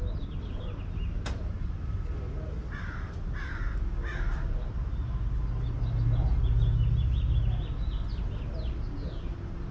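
A crow cawing three times in quick succession. Faint high chirps from small birds and a low rumble run underneath.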